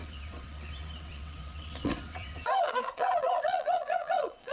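A turkey calls in a quick run of about ten repeated notes, about six a second, starting near the middle. Before it there is only a faint hum and a single click.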